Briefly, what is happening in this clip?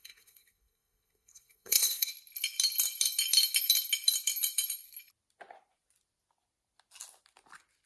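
Plastic sequins and glitter pouring from small plastic jars into a glass dish: a dense patter of tiny clinks.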